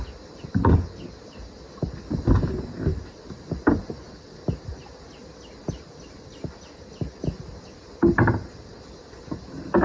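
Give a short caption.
Scattered wooden knocks and clatters of boards and hand tools being handled on a plank floor.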